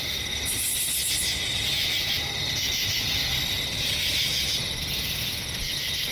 Serpentine Trail, Owings Mills, MD, USA - Serpentine Trail
An orchestra of crickets and cicadas play out in the night, an hour northwest from Baltimore.
9 September 2019, ~10:00